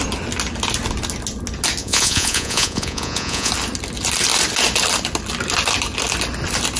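A Paqui One Chip Challenge pouch crinkling as it is torn open by hand, in irregular bursts about two seconds in, around four and a half seconds in (the loudest) and again near the end.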